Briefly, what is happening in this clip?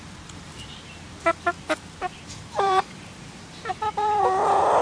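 Chickens clucking in short calls, in little groups.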